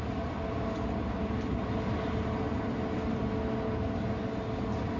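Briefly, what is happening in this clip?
Large cruise ship's machinery running as the ship gets under way: a steady low rumble with two steady hums that slowly grows louder.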